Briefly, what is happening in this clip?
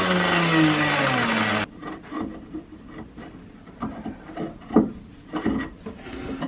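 Bronze bow-thruster gear leg scraping as it is pushed into its tight-fitting hole in the fibreglass tunnel.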